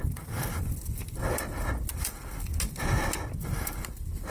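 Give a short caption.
Mountain bike rattling along a leaf-covered dirt trail: chain and frame clattering in irregular sharp clicks over a low rumble of tyres rolling.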